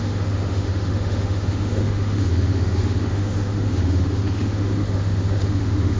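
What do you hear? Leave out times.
A Mitsubishi Pajero's six-cylinder engine idling, a steady low hum.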